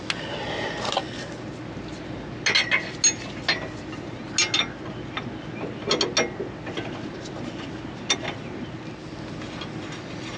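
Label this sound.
ratchet wrench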